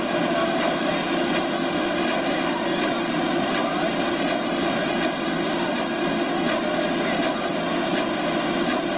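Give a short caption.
Corrugated box-making machine running with its RollvaC vacuum lead-edge feeder: a loud, steady mechanical drone that does not change.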